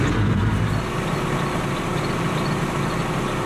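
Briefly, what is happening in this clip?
Kubota B2261 compact tractor's three-cylinder diesel engine running steadily. The sound changes abruptly several times where the footage cuts between scenes.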